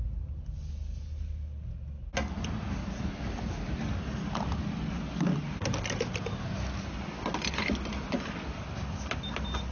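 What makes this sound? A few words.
fuel cap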